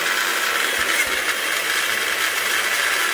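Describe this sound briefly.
Farberware personal blender running steadily, its motor grinding hot Cheetos into crumbs in the cup.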